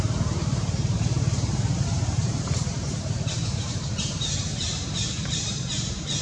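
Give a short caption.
A short high squeal.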